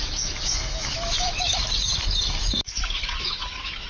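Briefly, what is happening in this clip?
Small birds chirping over a steady low rumble, with liquid poured from a clay pot into leaf cups.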